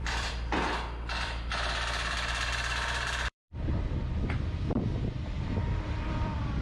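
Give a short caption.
Heavy truck-mounted crane's diesel engine running as the crane drives across a dirt site.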